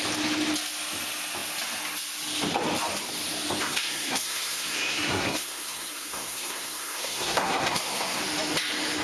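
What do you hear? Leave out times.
PP bottle making machine running: a steady hiss of compressed air from its pneumatics.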